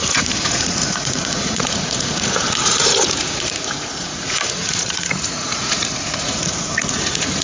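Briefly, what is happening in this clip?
Campfire crackling, with irregular sharp pops and snaps of burning wood.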